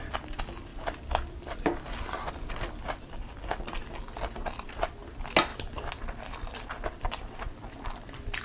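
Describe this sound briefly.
Close-miked eating sounds: chewing and mouth smacking of rice and mutton curry eaten by hand, with many small wet clicks and squishes as handfuls of rice and gravy are mixed and squeezed.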